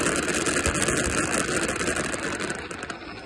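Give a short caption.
Fireworks finale: a rapid string of sharp bangs and crackles.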